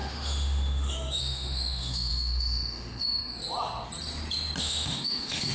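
Basketball game on a concrete court: the ball bouncing, with sharp thuds a few times near the end, short high squeaks throughout, and players' voices now and then.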